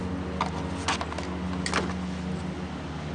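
Plastic fuel tubing and a squeeze bottle being handled while the tank of a Cox .049 glow engine is filled, giving a few short squeaks and clicks over a steady low hum. The engine is not running.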